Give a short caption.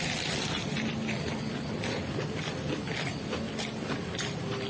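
Close-miked eating of crispy fried chicken lollipop.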